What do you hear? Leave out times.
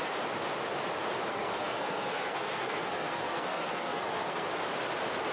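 Steady, even rush of seawater pouring over collapsing earth walls into an abandoned open-cast tin mine pit, picked up by a camcorder microphone.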